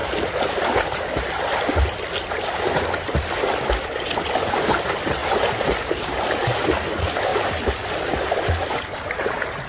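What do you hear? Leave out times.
Pool water splashing and churning under a swimmer's front-crawl arm strokes and kicks.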